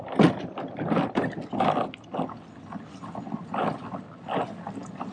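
Scotts EdgeGuard broadcast spreader pushed across a lawn with an empty hopper, its wheels, gears and plastic parts rattling in an uneven clatter a couple of times a second as the repaired axle drives the spinner again.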